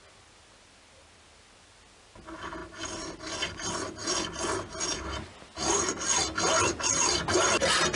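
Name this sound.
hacksaw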